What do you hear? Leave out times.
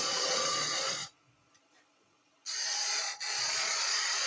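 Lathe-turning tool cutting a small spinning wooden spindle down to its final diameter.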